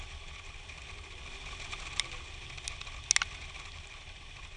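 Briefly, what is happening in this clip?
Gusty storm wind buffeting the microphone of a vehicle-mounted camera as a low, uneven rumble over a steady faint hum.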